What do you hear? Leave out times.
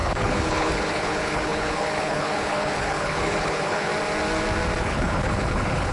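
DJI Phantom 3 quadcopter's four motors and propellers buzzing steadily from directly overhead, a stack of whining tones whose pitch drifts up and down as the drone manoeuvres and descends. A low rumble comes and goes underneath.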